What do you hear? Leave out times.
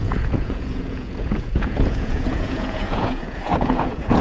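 YT Capra Core 3 MX mountain bike riding down a rough bike-park trail: tyres rolling over dirt and rocks, with constant clattering and knocking of the bike, over a low rumble.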